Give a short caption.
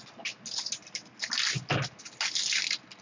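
Trading cards and their packaging being handled.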